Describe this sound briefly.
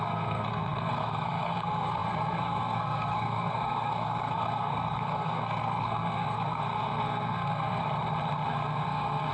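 Motorcycle engine running steadily at cruising speed, heard from a camera mounted on the bike, over a steady rush of wind noise.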